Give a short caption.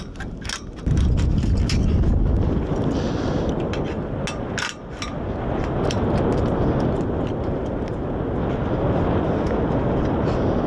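Wind buffeting the microphone, with a run of sharp metallic clicks and clanks from climbing hardware such as carabiners knocking on the steel tower.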